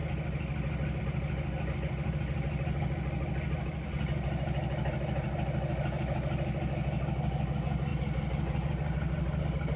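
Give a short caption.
Mitsubishi 4D31 four-cylinder diesel engine of a cargo boat running steadily.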